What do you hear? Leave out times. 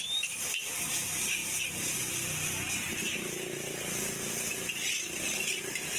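Fried rice being stir-fried in a steel wok over a gas burner: a metal spatula scrapes and knocks irregularly against the wok over a steady sizzle and the hiss of the burner.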